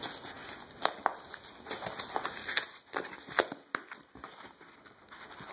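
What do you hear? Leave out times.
A small cardboard Priority Mail box being handled and opened by hand.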